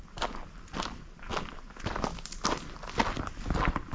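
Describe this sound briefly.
Footsteps of a hiker walking steadily along a dry dirt forest trail, each step a short crunch, at an even walking pace throughout.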